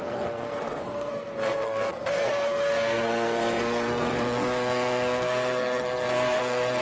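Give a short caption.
Electric brushless motor and big five-blade propeller of an E-flite Spitfire Mk XIV 1.2m foam RC plane whining steadily in flight, heard from on board.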